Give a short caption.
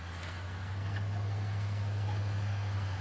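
Chevrolet Silverado 2500HD's Duramax diesel engine working under load as the truck pushes snow with a V-plow.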